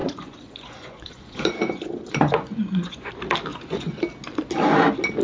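Chopsticks and a spoon clinking and scraping against bowls while eating: a run of sharp, irregular clinks, some with a brief ring.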